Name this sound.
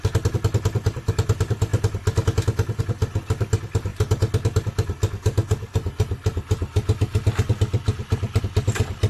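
pitbike engine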